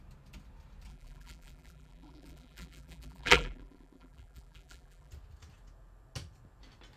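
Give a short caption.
Laptop keyboard typing: scattered, quiet key clicks.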